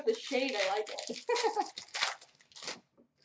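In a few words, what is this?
trading cards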